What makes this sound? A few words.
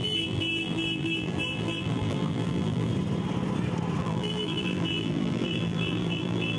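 motorcycle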